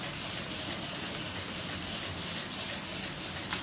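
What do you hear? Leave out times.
Paper-box folding-gluing machine running at speed, a steady mechanical din with a rapid, even clatter as paper bottom holders are carried through on its belts.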